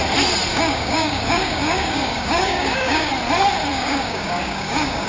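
Small nitro engines of 1/8-scale RC off-road buggies revving, their pitch rising and falling in quick repeated swells as the throttle is worked, over a steady hiss.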